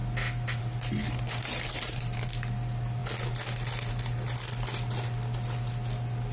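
Plastic packaging crinkling and rustling in several irregular bursts as it is handled, over a steady low hum.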